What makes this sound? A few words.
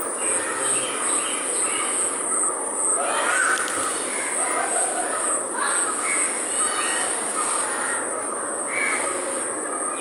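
birds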